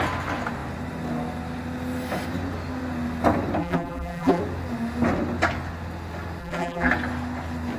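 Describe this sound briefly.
Demolition excavator's diesel engine running under hydraulic load, with repeated knocks and clatters of brick and concrete block as the attachment works the wall.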